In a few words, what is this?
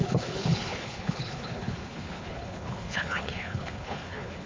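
audience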